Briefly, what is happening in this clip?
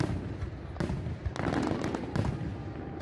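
Aerial fireworks display.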